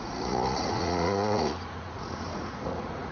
Aytré, France - sieste sous le figuier
boulevard de la mer
16 July